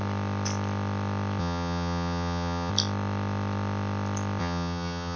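Steady low electrical mains hum with evenly spaced overtones, with a few faint short clicks.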